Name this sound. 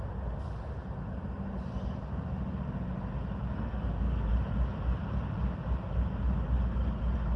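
locomotive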